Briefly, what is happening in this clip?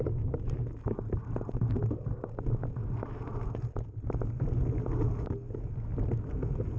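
Mountain bike descending rough, rocky singletrack, heard from a camera mounted on the bike: a steady low rumble with a dense run of sharp knocks and rattles as the wheels hit rocks and bumps.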